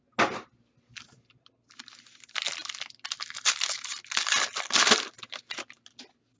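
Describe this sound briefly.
Foil trading-card pack wrappers tearing and crinkling, with cards and packaging being handled in many short rustles.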